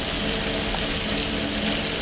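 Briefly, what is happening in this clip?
Steady hiss of rain pouring down during a thunderstorm.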